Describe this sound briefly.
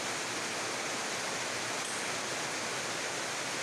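Heavy rain falling steadily: a dense, even hiss that neither starts nor stops.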